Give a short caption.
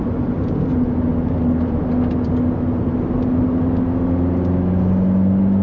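Abarth 124 Spider's 1.4-litre turbocharged four-cylinder engine running steadily under light load, heard from inside the cabin over road and tyre noise.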